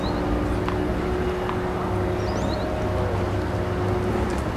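Outdoor tennis stadium ambience between points: a steady low hum and background murmur, with faint short high chirps about a quarter second in and again after about two and a half seconds.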